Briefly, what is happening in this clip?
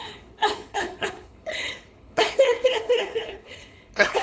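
A person laughing in short, breathy bursts again and again, with brief pauses between them.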